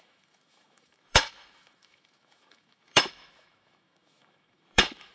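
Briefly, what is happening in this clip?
Sledgehammer driving a steel splitting wedge into a stump.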